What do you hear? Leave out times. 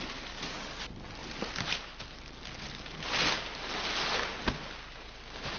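Plastic-wrapped insulation rolls rustling and scraping as they are handled.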